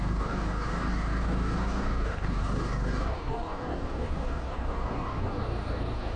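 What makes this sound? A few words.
motorcycle engine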